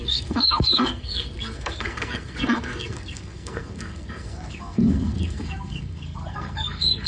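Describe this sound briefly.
Pekin ducklings peeping in rapid runs of high, evenly repeated peeps, coming in three bursts, with a few soft knocks in between.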